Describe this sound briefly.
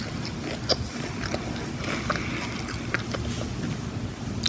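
A person biting into and chewing a crispy breaded fried strip close to the microphone: irregular sharp crunches and crackles of the coating breaking between the teeth.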